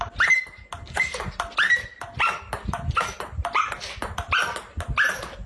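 A dog barking in about eight short, high yips, evenly spaced about two-thirds of a second apart, excited by a ping-pong ball. Light clicks of the ping-pong ball bouncing on the table come between the barks.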